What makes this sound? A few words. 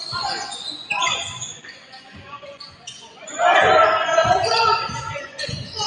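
buzzer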